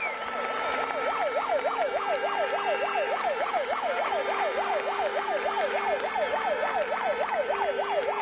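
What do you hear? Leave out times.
Spectators' horns.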